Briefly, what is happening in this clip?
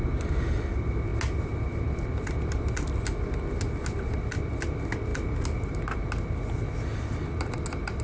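Irregular light clicks and taps of a small screwdriver and fingers working the screws of a laptop's bottom cover, scattered unevenly, over a steady low hum.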